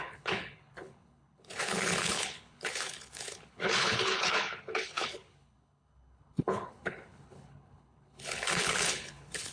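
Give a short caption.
A deck of tarot cards being shuffled by hand in a run of short, noisy bursts.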